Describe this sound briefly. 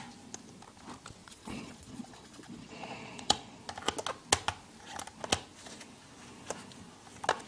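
Irregular small clicks and taps of a precision screwdriver and gloved hands on the plastic body and screws of a Panasonic HC-V180 camcorder being taken apart.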